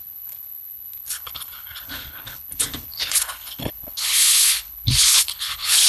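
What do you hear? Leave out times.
Origami paper being handled and creased: a run of short, crisp paper rustles and clicks.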